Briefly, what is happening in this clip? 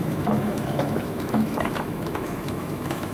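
Hand-cranked plastic Sushi Shokunin toy sushi machine clicking as its crank turns the plastic rollers that press out a portion of rice.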